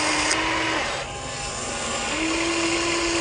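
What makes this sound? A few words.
toy motor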